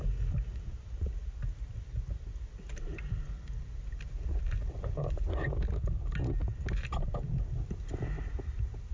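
Underwater noise picked up on a diver's camera: a steady low rumble of water movement, with a run of irregular clicks and crackles about four and a half to seven and a half seconds in.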